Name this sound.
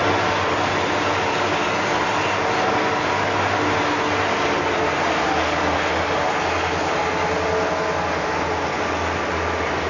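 freight train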